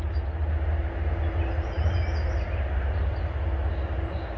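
A steady low rumble with a faint steady hum over it through the middle.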